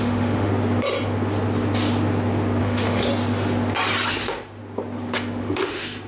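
Slotted metal spatula scraping and clinking against a stainless steel tray as pasta salad is tossed, in repeated strokes with sharp clicks. A steady low hum runs underneath and drops away about four seconds in.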